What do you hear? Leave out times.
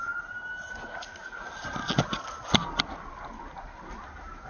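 Siren wailing with a slow rising and falling pitch, heard from inside a police patrol car.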